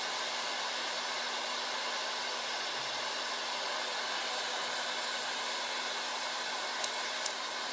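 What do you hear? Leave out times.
Hot-air popcorn maker running, its fan blowing a steady whirr with a low hum under it, like a hair dryer.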